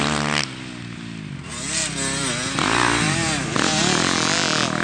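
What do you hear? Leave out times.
Dirt bike engines revving on a motocross track, the pitch climbing and dropping as the bikes accelerate, shift and pass one after another.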